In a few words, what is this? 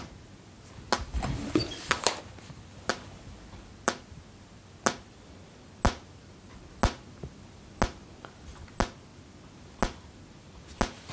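test pulse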